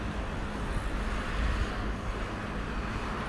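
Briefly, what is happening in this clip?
City road traffic, cars going by on the road beside a cycle path, heard from a moving bicycle as a steady, loud rumble.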